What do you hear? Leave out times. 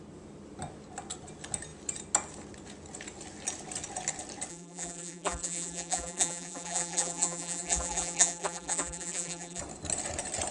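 Sauce being whisked in a glass measuring cup: rapid clinking and scraping of the utensil against the glass.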